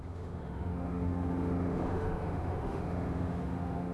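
A motor's steady drone with a low hum, growing a little louder over the first second and then holding level.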